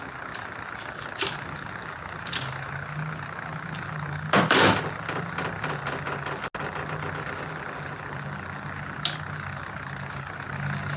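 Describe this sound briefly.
Scattered metallic clicks and knocks of hand tools and screws on a chainsaw's housing as it is taken apart.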